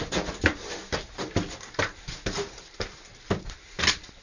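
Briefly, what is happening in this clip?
Irregular footsteps, knocks and scrapes of people moving through a small bunker room and out through a doorway.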